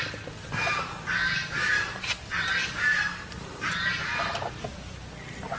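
Young puppy crying: a string of short, high-pitched whines and squeals, one after another, while it is being rubbed dry with a cloth.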